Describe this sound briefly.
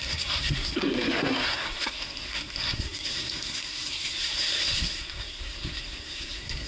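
Wet food being handled and stirred in a cooking pot: irregular sloshing and knocking over a faint steady hiss.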